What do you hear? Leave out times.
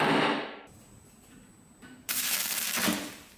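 Flat hand file rasping across the edge of a small steel wrench held in a bench vise: a run of quick strokes.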